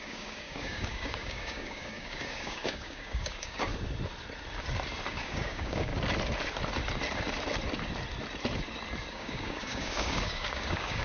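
Wind buffeting the microphone and rolling noise from an e-bike ride over rough ground, with scattered knocks and rattles from the bike.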